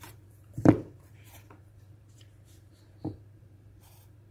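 Two knocks of drawing tools handled on a wooden desk as an eraser is put down and a pencil picked up: a sharp one about a second in and a lighter one a little past three seconds, over a faint low hum.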